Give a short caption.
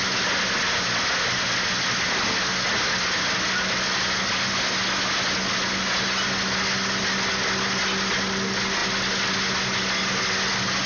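Case IH 685 XL tractor's diesel engine running steadily under load, driving a flail mulcher that is shredding branches, heard from inside the cab: a constant engine hum under the continuous rush of the mulcher's flails.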